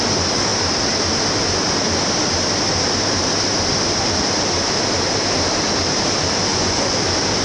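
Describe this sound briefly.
Whitewater rapids of the Bhote Koshi river rushing through the gorge below, a steady roar with a constant high hiss on top.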